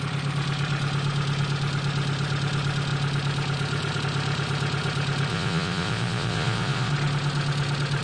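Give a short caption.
Daewoo Sens 1.4 four-cylinder petrol engine idling steadily while running almost without oil, on just an oil film. The mechanic suspects the cylinders: a split piston or broken rings.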